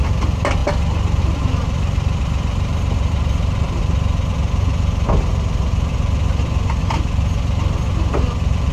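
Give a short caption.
A Suzuki Jimny's engine running at low speed over a rough dirt track, with a few sharp knocks from the bumpy ground.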